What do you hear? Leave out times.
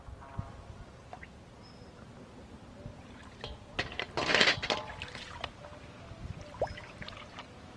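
Freshwater snail shells dropped into a metal basin, each landing with a sharp clack and a short metallic ring, with water dripping and sloshing around wading legs.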